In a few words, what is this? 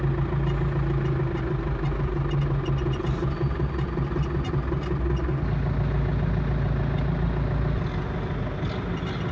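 tractor engine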